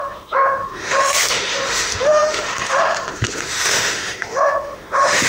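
Hunting dog barking repeatedly, faint and distant, several short barks with pauses between them. A rush of noise comes in near the end.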